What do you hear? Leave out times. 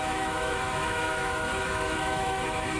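Diesel locomotive air horn on a BNSF empty coal train sounding one long chord of several notes.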